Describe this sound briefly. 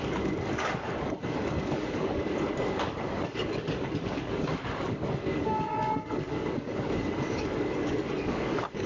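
Tapovan Express passenger train running along the line, heard from an open coach doorway: a steady rumble and clatter of the coaches' wheels on the rails, with frequent clicks over rail joints.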